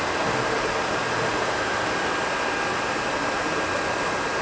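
Steady rush of blowing air with a faint high steady whistle running through it.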